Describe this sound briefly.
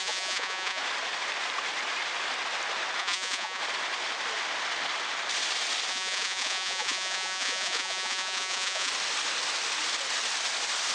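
Waterfall: water cascading over rocks in a steady, loud rush.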